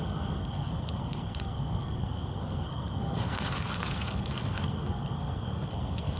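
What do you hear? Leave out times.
Small fire of damp kindling sticks crackling in an earthen fireplace pit. Sticks are handled and snapped.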